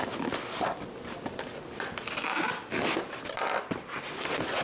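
Cardboard shipping box being ripped open by its pull tab: irregular tearing and crinkling, with handling knocks, loudest in the second half.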